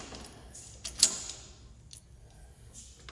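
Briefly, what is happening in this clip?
Chain mole grips working a brass cable gland tight: scattered metal clicks and clinks of the chain and jaws.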